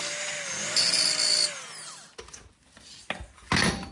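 Cordless power tool spinning a wire brush against the rusty steel of a VW Golf MK4 front fender, a scraping rasp over a motor whine, grinding the rust down toward bare metal. It scrapes harder for a moment about a second in, then runs down and stops about two seconds in; a sharp clatter follows near the end.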